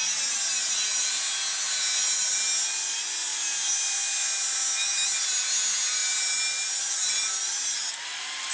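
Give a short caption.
Angle grinder cutting through a steel car leaf spring: a steady grinding whine over a hiss, its pitch sagging and recovering as the disc bites into the metal.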